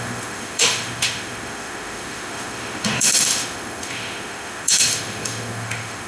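Sharp metallic clinks and clicks from archery gear being handled: two light ticks about half a second in, then two louder clusters of clinks about two and a half and four and a half seconds in.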